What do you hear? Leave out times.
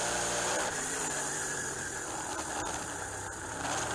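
Dirt-track race car engine heard from inside the cockpit.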